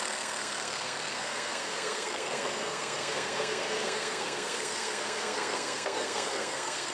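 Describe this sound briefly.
Komatsu PC210LC hydraulic crawler excavator's diesel engine running steadily under load as the machine digs and dumps gravel.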